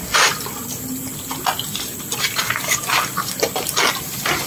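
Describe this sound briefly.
A pack of dogs eating rice from plastic bowls: irregular wet smacking, chewing and lapping sounds, with short clicks from many mouths at once.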